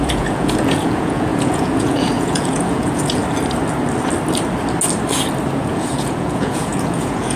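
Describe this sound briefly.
Soft, wet chewing of food with closed-mouth lip smacks over a steady background hiss.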